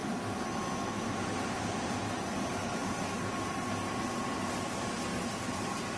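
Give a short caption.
Corn flake extrusion and flaking line machinery running: a steady, loud mechanical din of motors and moving parts.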